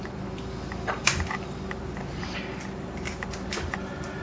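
Light metal clicks and scrapes of a small tool prying at the retaining clip on the back of a euro cylinder lock, the clearest click about a second in, over a faint steady hum.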